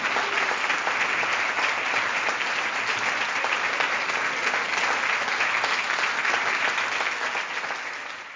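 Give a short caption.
Audience applauding.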